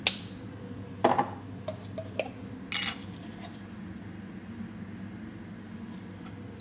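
Metal utensils and dishes clinking and clattering during food preparation: a few separate sharp clinks spread through, with a short scraping clatter about three seconds in.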